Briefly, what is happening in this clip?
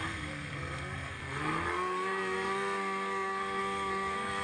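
1974 Rupp Nitro snowmobile's two-stroke engine running at high revs in a race, heard from on board the sled. Its pitch dips several times as the throttle is eased and climbs straight back as it reopens.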